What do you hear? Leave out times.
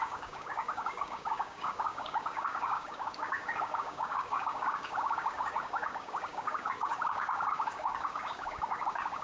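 Exhaled breath blown through a drinking straw into a glass of water, bubbling continuously in quick, dense pops. The carbon dioxide in the breath is being bubbled through the water to acidify it.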